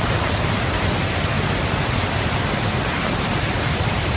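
Dam-failure outburst flood: a muddy torrent carrying debris, rushing past with a loud, steady noise of churning water.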